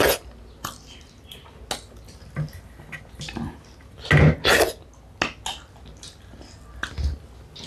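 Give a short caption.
Eating rice and curry by hand: wet chewing and lip-smacking, with fingers squishing rice against steel plates.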